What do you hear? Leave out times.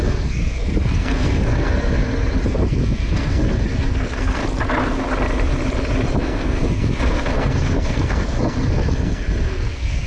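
Steady low rumble with wind buffeting the microphone.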